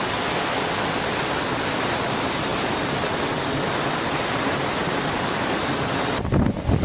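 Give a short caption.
Twin Allison T56 turboprop engines of a C-2A Greyhound running on a carrier flight deck: a loud, steady roar with a strong high hiss.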